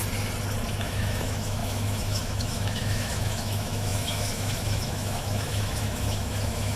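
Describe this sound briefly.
Aquarium water running steadily, with a low pump hum underneath.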